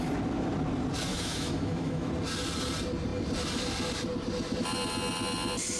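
Tosaden streetcar running on the line below: a steady low rumble and hum with a series of short hissing bursts about a second apart, one of them with a shrill ringing squeal. The sound cuts off abruptly near the end.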